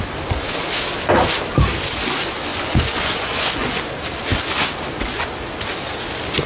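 Footsteps on rough outdoor ground: uneven steps and scuffs, one every half second or so.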